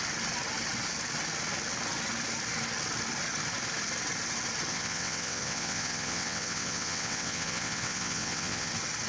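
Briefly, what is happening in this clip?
Turbine helicopter running on the ground with its rotor turning before lift-off: a steady rotor and engine noise under a high, steady turbine whine.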